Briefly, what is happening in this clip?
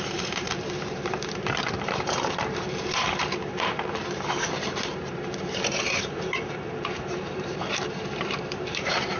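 Thin plastic membrane keypad film being slowly peeled off a microwave control panel, its adhesive layer letting go in irregular crackles and sharp snaps, with the film crinkling as it bends.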